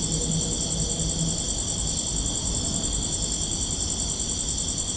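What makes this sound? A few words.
cricket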